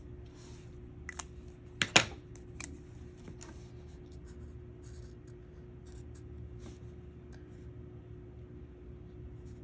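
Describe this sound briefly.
Sharpie-style felt-tip marker scratching across paper in short coloring strokes.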